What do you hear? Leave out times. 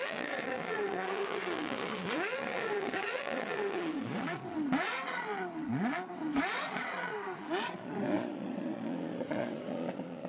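Lexus LFA's V10 engine being revved repeatedly, its pitch shooting up and dropping straight back in quick blips, settling to a steady idle between some runs. Sharp cracks come through between several of the revs.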